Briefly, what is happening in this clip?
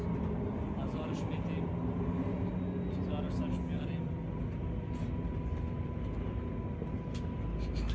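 Steady low rumble and hum inside a moving passenger carriage.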